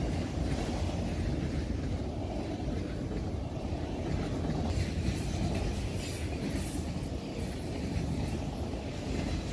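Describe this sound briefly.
A freight train led by a GE Dash-9 locomotive sounds its horn, a chord of several notes, in three blasts: long, short.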